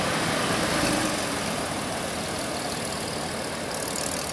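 Porsche 911's flat-six engine running at low, steady revs as the car pulls away slowly.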